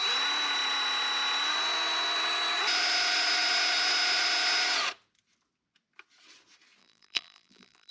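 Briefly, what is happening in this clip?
Power drill drilling out a broken exhaust manifold stud in the cylinder head.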